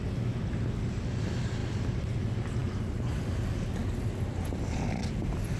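Steady low hum of room noise, with a few light footsteps on a hard floor near the end.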